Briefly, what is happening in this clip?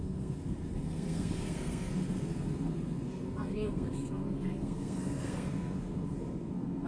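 Steady road and engine rumble heard from inside a moving vehicle.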